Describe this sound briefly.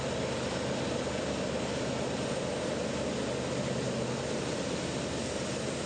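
Union Pacific diesel locomotives working hard as they haul loaded coal trains up a grade, a steady engine drone.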